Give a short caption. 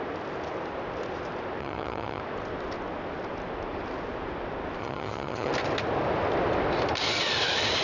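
Steady background noise.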